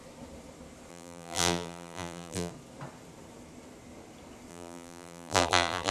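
Metal cookware knocking and clinking: a few separate knocks in the first half, then a louder clatter near the end.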